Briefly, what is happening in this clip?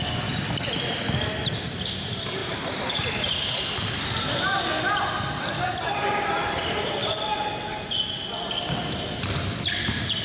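Basketball dribbled on a hardwood gym floor during live play, with sneakers squeaking and players calling out to one another, all echoing in a large hall.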